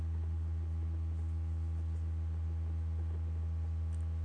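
Steady low electrical hum with a stack of fainter higher overtones, unchanging in pitch and level.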